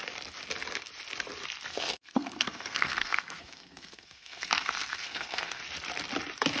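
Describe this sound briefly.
Gym chalk being crushed, a dense gritty crunching in several takes cut abruptly together.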